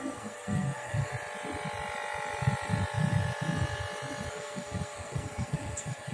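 Wind buffeting the microphone in gusts, over a faint steady whine from the small Tamiya electric motor driving a foam toy tugboat on the water. A few short high chirps come in near the end.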